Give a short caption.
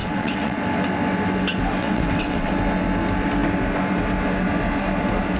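Char koay teow being stir-fried in a wok over a fan-blown charcoal stove: a loud, steady rush with a low hum, and now and then the metal spatula clanking and scraping against the wok.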